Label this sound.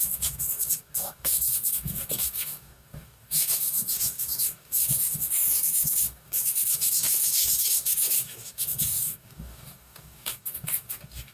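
rag rubbing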